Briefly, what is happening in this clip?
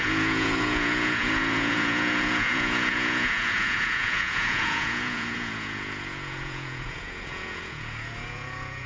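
Husqvarna 510 SMR supermoto's single-cylinder four-stroke engine heard from on board, revving up through the gears and easing off into corners again and again, its pitch rising and dropping back.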